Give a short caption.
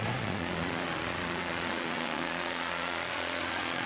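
Naturally aspirated 350 cubic inch LT1 V8 of a 1996 Pontiac Firebird Trans Am at full throttle on a chassis dynamometer, its revs climbing steadily with a rising pitch. This is a baseline pull before the supercharger is fitted, with the rear tyres spinning the dyno rollers.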